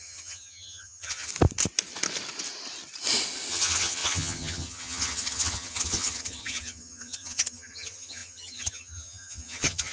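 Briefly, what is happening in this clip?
A wet nylon cast net being handled and untangled by hand on sand: irregular rustling, crinkling and clicking of the mesh and its weighted edge as fish are picked out, with several sharper flaps and knocks.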